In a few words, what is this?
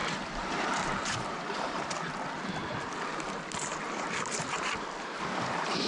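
wind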